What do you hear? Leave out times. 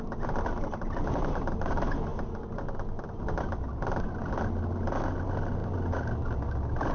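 London double-decker bus engine running as the bus drives along, heard from inside on the upper deck, with the body, seats and windows rattling and clattering all the while. A faint steady whine sits over the engine note.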